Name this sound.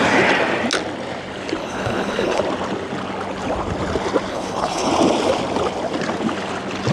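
waves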